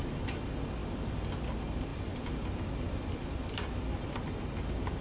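Irregular, scattered clicks of a computer keyboard and mouse being worked at a desk, over a steady low hum.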